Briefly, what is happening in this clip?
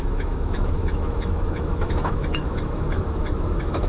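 Motorhome engine running at manoeuvring speed, heard from inside the cab as a steady low rumble, with light irregular ticks and rattles from the cab.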